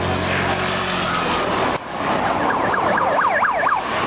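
Police escort vehicles passing with engines running, then a police siren yelping in fast rising and falling sweeps for about a second and a half near the end.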